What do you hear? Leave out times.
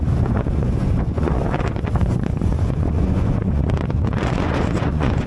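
Wind rushing over the microphone of a moving motor scooter, a loud steady rumble with the scooter's engine and tyre noise underneath.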